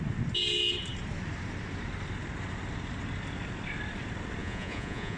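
A single short vehicle horn toot about half a second in, over steady street traffic rumble.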